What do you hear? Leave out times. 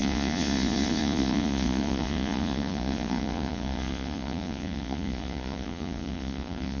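Tram running on its rails: a steady low rumble of wheels and running gear that slowly grows quieter.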